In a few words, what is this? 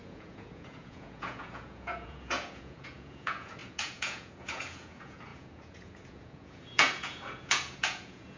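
air conditioner panel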